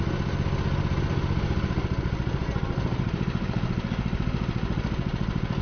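Small engine running steadily with a fast, even putter, the motor of a go-kart moving slowly through the lot.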